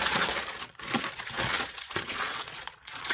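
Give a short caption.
Clear plastic packaging bags crinkling as they are handled and squeezed, an irregular crackle with a few short breaks.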